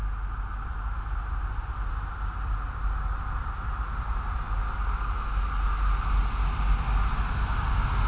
national moment of reflection ... minute's silence in memory of the queen ... went out and placed a xlr sass on bench to zoom h5 ... just to mark the passing of this moment ...
England, United Kingdom, September 2022